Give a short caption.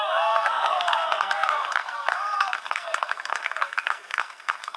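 A flock of birds calling at once, many short rising-and-falling calls overlapping.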